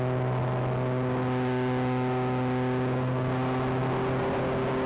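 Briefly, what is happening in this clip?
Engine of an R/C T-28D Trojan model airplane running loud at a steady pitch, heard from a camera riding on board, with air rushing past.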